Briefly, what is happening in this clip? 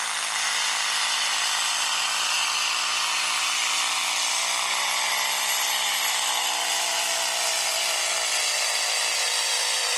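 Semi truck's diesel engine at full throttle pulling a weight-transfer sled, with a loud high turbo whistle over the engine.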